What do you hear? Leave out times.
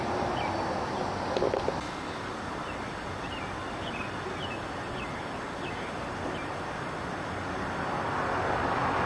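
Outdoor ambience.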